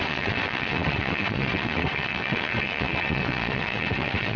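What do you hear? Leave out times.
Kerala Express passenger coach running on the rails, heard through an open door: loud, steady wheel-and-rail noise with a clickety-clack.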